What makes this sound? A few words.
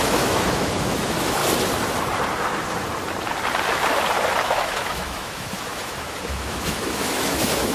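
sea waves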